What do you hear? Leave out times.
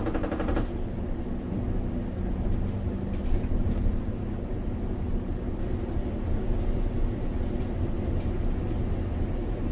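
Inside the cab of a MAN Lion's City city bus with a biogas engine while it drives: a steady low engine drone and dense road rumble.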